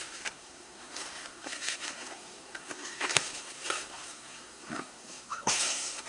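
Bengal cat pawing and scrabbling inside a cardboard shoe box: scattered light taps and scrapes on the cardboard, with a louder rustling scrape near the end as the lid is pushed up from inside.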